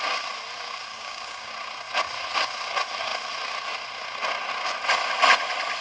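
Retekess V117 pocket radio hissing with static through its small speaker, with a few short crackles, while the AM band is tuned and no station comes in.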